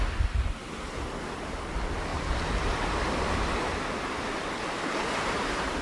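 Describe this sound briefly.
Small Caribbean waves breaking and washing up a sandy beach, a steady surf hiss.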